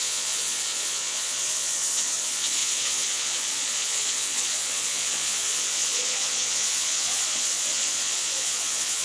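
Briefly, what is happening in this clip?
Waterfall falling onto rocks: a steady rushing hiss of water and spray.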